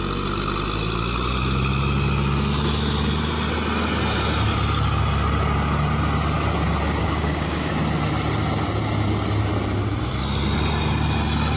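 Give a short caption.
Kubota M6040SU tractor's four-cylinder diesel engine running steadily under load while pulling a rotavator through wet mud.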